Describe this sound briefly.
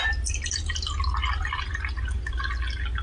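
Water poured from a thin fluted glass carafe into a matching glass cup, with a sharp click as the pour begins.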